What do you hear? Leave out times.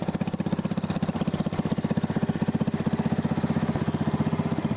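Kohler 8 hp single-cylinder snow blower engine running steadily.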